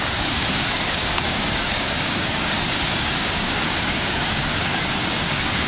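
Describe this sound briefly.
Ocean surf breaking and washing up the beach: a steady, unbroken wash of waves.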